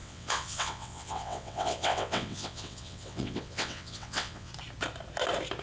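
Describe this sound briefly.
Clear plastic ornament bauble halves handled and pressed together: scattered light clicks and crinkly rustles of thin plastic.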